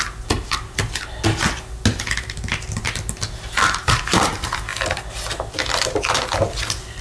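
Irregular light taps and clicks of hands and fingernails handling a plastic Cricut cutting mat on a tabletop, with the mat shifting and being lifted near the end.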